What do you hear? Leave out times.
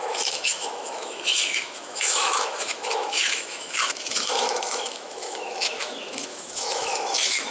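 Hands handling a small turned wooden spinning top and its wooden dowel stem: scattered light clicks, taps and rubbing of wood on wood and skin.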